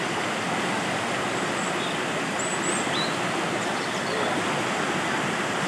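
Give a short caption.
Waterfall and small cascades of water rushing steadily over rocks.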